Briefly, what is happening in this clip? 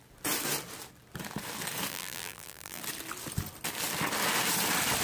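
Tissue paper stuffing being pulled out of a new leather handbag, crumpling and rustling in irregular bursts with short pauses between.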